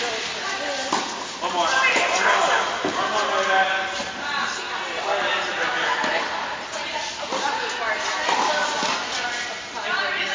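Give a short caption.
Voices talking in an echoing indoor tennis hall.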